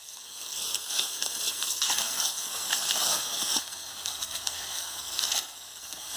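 Dry sugarcane leaves and trash rustling and crackling as they are pushed aside and stepped on, in uneven surges with brief lulls.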